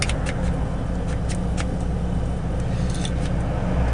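A lighter being flicked to light a joint: a few short, sharp clicks in small clusters, over a steady low hum.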